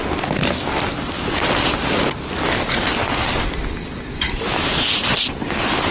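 Handling noise from an angler working his tackle: a few small clicks and rustles of clothing and gear, with a short rush of noise, like wind on the microphone or a jacket sleeve brushing it, a little after four and a half seconds in.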